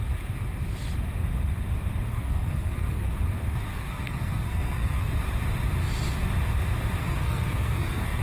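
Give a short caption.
Wind rushing over a helmet camera's microphone while the skydiver flies a small high-performance parachute canopy.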